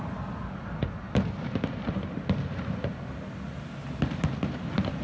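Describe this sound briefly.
Aerial firework shells bursting.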